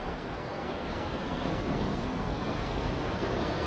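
Sea surf breaking and washing over shoreline rocks: a steady rushing with no separate impacts.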